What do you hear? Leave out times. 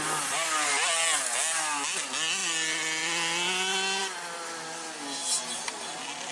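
Motocross bike engines revving.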